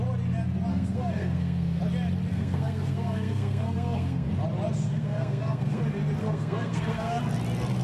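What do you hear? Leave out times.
Several compact demolition derby cars' engines running hard, their pitch rising and falling again and again as they accelerate and reverse, with occasional bangs of cars colliding.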